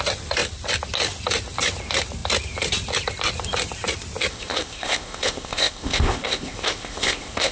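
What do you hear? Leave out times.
Hand-twisted spice grinder grinding seasoning over food.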